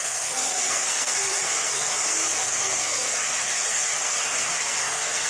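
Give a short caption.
Paneer cubes frying in hot oil with turmeric in a kadai: a steady sizzle that eases slightly as it goes on.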